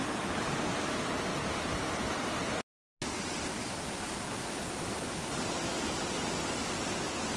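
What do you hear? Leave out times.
Flash-flood water rushing through streets as a steady noise, heard in several clips joined by four brief silent cuts.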